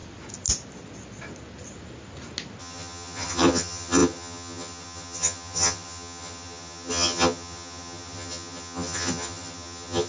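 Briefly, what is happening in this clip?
Plastic LEGO bricks being handled and pressed together on a cutting mat: irregular small clicks and light knocks.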